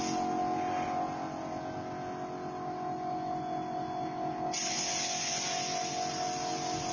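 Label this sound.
spray gun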